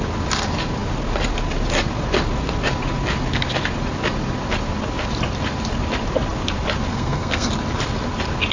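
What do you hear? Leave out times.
Close-miked chewing and crunching of raw vegetables and chili dipped in sambal, with wet mouth sounds and scattered sharp crunches.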